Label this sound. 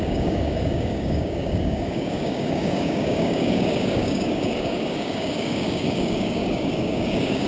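surf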